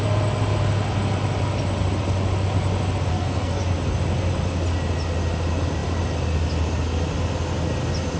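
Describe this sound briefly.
CAT D6R XL crawler bulldozer's diesel engine running steadily under load as the blade pushes soil.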